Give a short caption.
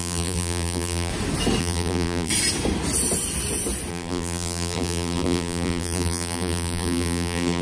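Freight train of open-top gravel (ballast) cars rolling past: a steady low rumble of steel wheels on rail.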